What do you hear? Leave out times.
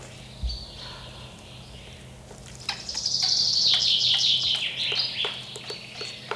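Small birds singing in woodland.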